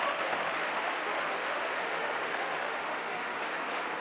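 Mission control crowd applauding steadily, slowly fading, in celebration of a successful main engine cutoff and stage separation of the Falcon 9.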